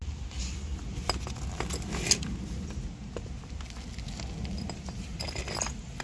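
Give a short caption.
Scattered light metallic clinks as pliers and a deep socket are handled against a strut's shaft and top nut, over a low steady background rumble.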